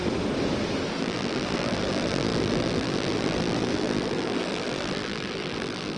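Ocean surf breaking and washing up a sand beach, a steady rushing wash that eases slightly about four and a half seconds in, with wind buffeting the microphone.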